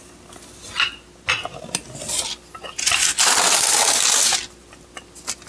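Parchment paper rustling and crinkling for about a second and a half as it is pulled flat on the counter, after a few light taps.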